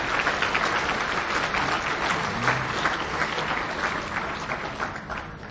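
Audience applauding, the clapping thinning out and fading away over the last second or two.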